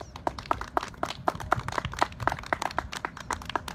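A small group of people clapping, individual claps distinct and irregular, thinning out near the end.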